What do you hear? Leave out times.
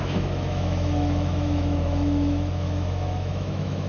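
Kubota U17-3 mini excavator's three-cylinder diesel running steadily under work, with a higher tone coming in and out several times as the boom, arm and bucket are worked to dig and load soil.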